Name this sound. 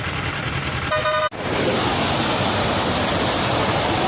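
floodwater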